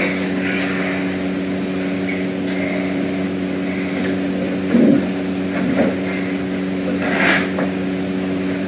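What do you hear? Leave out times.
Scattered knocks and clatters of things being handled and moved about the room, over a steady low hum.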